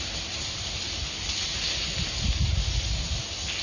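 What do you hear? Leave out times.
Steady hiss on a handheld camera's microphone moving through a concrete tunnel.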